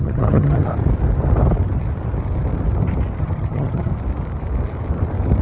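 Wind buffeting the microphone: a dense low rumble that swells and drops in gusts.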